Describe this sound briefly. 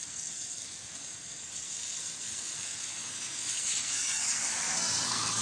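A flatbed truck passing close on a wet road.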